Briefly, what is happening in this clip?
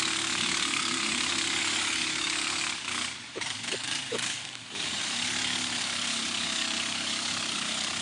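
ATV (four-wheeler) engines running hard under load as the quads are ridden.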